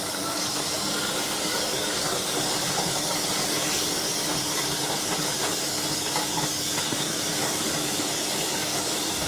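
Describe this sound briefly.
Vintage Märklin H0 model train running on its track: a steady whirring hiss of motor and wheels, with a faint steady hum underneath.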